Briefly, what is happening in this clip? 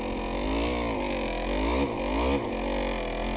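Yamaha DT200R two-stroke single-cylinder engine running under load.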